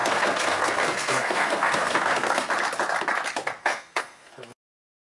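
Audience applauding with a dense patter of claps that thins out near the end to a few last claps, then cuts off suddenly.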